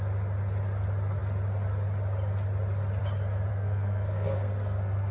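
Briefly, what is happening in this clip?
A steady, loud, low mechanical drone, like a running motor or engine, unchanging throughout.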